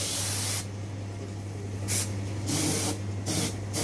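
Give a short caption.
Paint sprayer hissing as it sprays paint.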